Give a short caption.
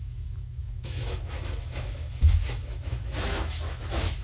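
Kittens scuffling and playing on a carpeted floor: scattered rustling and scratching.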